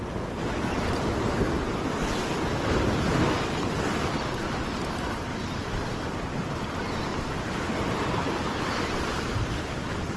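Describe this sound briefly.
Ocean surf washing against a rock ledge, with wind buffeting the microphone; the wash swells louder a few times.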